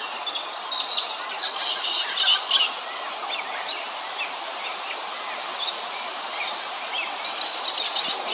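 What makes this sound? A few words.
bird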